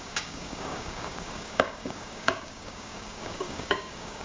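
Two metal spoons scooping a thick chocolate, fruit and nut mixture from a glass bowl, with a few light, separate clinks of spoon on spoon and glass.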